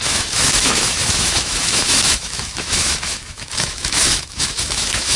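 Plastic shopping bag crinkling and rustling irregularly as a hand rummages through it.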